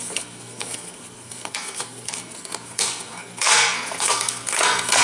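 A face cream's packaging being opened by hand: scattered light clicks and taps, with a short, louder rustle about three and a half seconds in.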